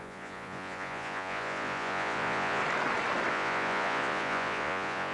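Tennis crowd applauding after a point is won, swelling to a peak about halfway through and fading near the end.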